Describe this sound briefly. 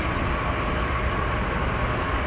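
McDonnell Douglas MD-11 freighter's three jet engines passing close on a landing approach, a steady roar with whines that fall in pitch as it goes by. The sound carries on as the aircraft rolls out along the runway.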